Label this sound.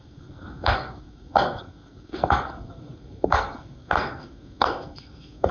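pop-it toy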